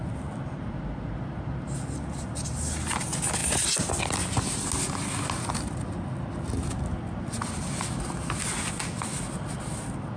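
Paper kit instruction sheet rustling and crackling as it is handled, with the sharpest crinkles about four seconds in and a couple more near the end.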